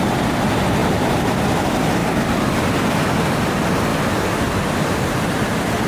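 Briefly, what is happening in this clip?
Ocean surf breaking over rocky ledges and washing back.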